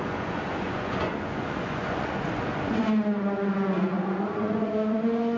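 Lift-span machinery of the Heim lift bridge running, a steady mechanical rumble. About three seconds in, a droning whine comes in and holds, wavering slightly in pitch.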